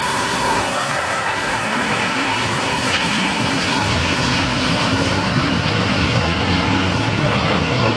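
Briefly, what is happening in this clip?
Two cars making a quarter-mile drag run at full throttle.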